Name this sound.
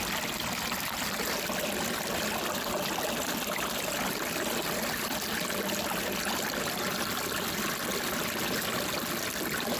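water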